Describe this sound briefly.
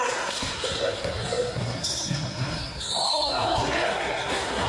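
Basketball game play in a gymnasium: a ball bouncing on the hardwood floor amid players' voices calling out, echoing in the large hall.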